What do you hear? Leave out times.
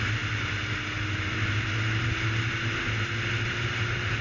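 Sport motorcycle ridden at speed.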